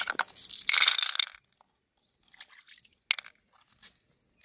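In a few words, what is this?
mussel shell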